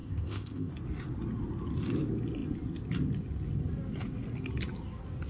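A person chewing a mouthful of khanom jeen rice noodles and raw greens close to the microphone: a run of short, irregular wet chewing clicks.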